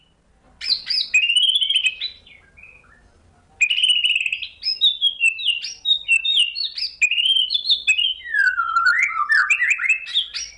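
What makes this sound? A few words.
songbird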